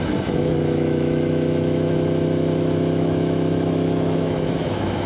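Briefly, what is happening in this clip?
2015 Yamaha R1M's crossplane inline-four engine through an Akrapovic exhaust, running at steady revs under way.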